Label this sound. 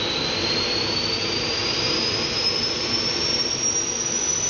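gas turbine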